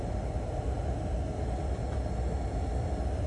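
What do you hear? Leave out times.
Airbus A321 cabin noise on final approach: a steady low rumble of engines and airflow, heard from inside the cabin with flaps extended.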